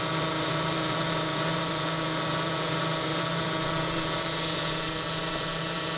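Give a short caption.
Makita cordless drill running at a steady speed, turning the rotary welding table, with a constant whirring hum.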